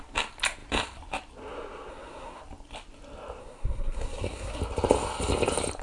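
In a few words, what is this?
eating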